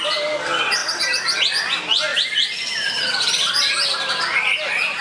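Several caged songbirds singing at once, white-rumped shamas among them: a dense, unbroken mix of fast repeated trills and gliding whistles.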